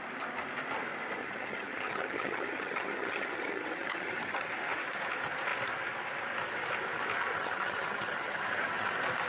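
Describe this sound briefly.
OO gauge model diesel locomotive and coaches running on the track: a steady motor whirr with many sharp wheel clicks over the rail joints.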